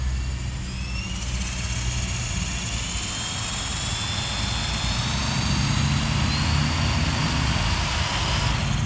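Robbe Blue Arrow XL electric RC helicopter spinning up on the ground for takeoff: a motor whine rising steadily in pitch over several seconds, over a low rotor thrum that grows slowly louder.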